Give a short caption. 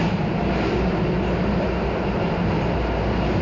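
Miami-Dade Metrorail train running along its elevated track, heard from inside the car: a loud, steady rumble of wheels and running gear.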